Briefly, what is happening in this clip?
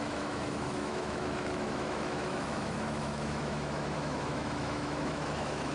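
Air-ambulance helicopter hovering low and close by, its rotor and engine noise loud and steady, with a few steady hums that come and go.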